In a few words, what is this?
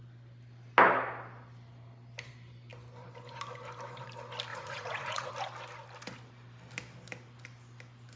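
whisk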